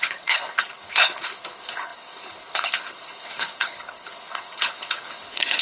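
Irregular sharp clicks and light knocks of large plastic building-brick pieces and toy figures being handled and set onto a toy train, the loudest about a second in.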